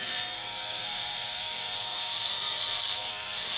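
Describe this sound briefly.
Philips Norelco MG9000 Prestige trimmer with its body-hair attachment and skin guard buzzing steadily as it is run over chest hair. Brief crackles come again and again as it cuts.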